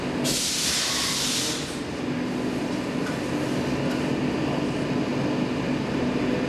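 Stockholm Metro C14 train standing at a platform, heard from inside the car: a steady hum with a low tone, and about half a second in, a loud hiss of released compressed air lasting about a second and a half.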